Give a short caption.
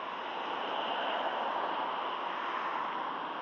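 Freight train of covered hopper wagons rolling past: a steady rush of steel wheels on rail.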